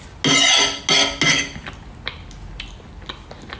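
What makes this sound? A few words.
cutlery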